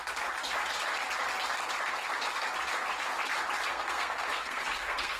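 Audience applauding, a dense patter of many hands clapping that breaks out suddenly and holds steady throughout.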